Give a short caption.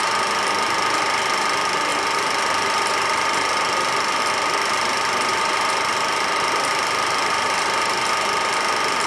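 A machine running steadily, with an even hiss and a few constant high tones that do not change at all.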